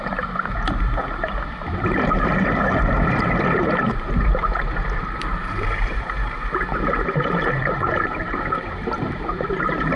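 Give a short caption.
Scuba breathing heard underwater: brief hisses of a regulator inhalation and gurgling exhaled bubbles over a steady underwater hum.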